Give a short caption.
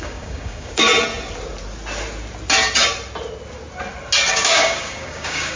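Several sharp metallic clanks with brief ringing.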